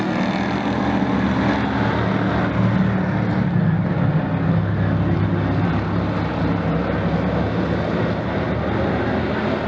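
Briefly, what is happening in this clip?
Pack of dirt-track race trucks running laps, engines revving and easing through the turns.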